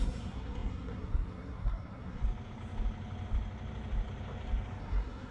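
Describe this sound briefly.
Heavy rotator wrecker's diesel engine running steadily.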